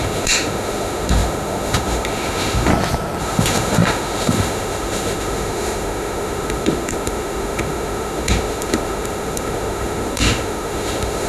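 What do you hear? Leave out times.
Small long-nosed pliers clicking against the metal tabs and plastic of a model railway point as the tabs are prised up to free the centre section.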